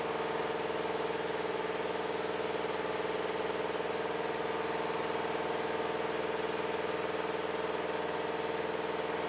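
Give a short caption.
A machine engine running steadily, a constant drone that does not change in pitch or level.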